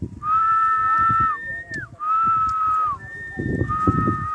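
Long, steady whistled notes, each held about a second and ending in a short downward slide, two pitches overlapping one another. A low rumble of wind on the microphone runs underneath and is strongest a little past the middle.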